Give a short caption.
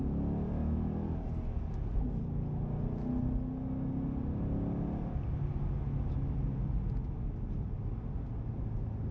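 2005 Ford Mustang GT's 4.6-litre V8 heard from inside the cabin while driving.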